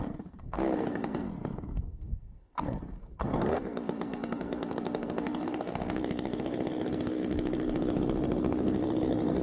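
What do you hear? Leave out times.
An old Stihl 200T top-handle two-stroke chainsaw pull-started: a few short pulls.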